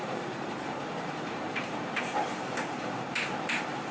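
Chalk tapping and scratching on a chalkboard as words are written: a run of short, sharp clicks in the second half, the two loudest a little after three seconds in, over a steady room hiss.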